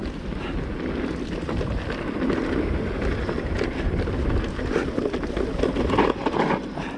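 Wind buffeting an action camera's microphone as a mountain bike descends a dirt forest trail, with the tyres rolling over the dirt and the bike rattling over bumps and roots.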